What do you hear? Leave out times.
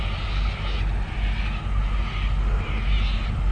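Diesel locomotives of an approaching empty ore train, a steady low engine drone with irregular higher sounds over it.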